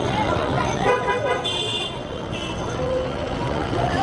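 Street traffic with vehicle horns tooting: a longer toot about a second in, then two shorter, higher-pitched toots, over a background of traffic and people's voices.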